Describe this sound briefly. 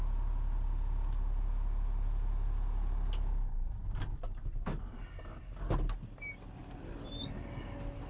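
Heavy diesel truck engine idling with a steady low rumble, heard from the cab.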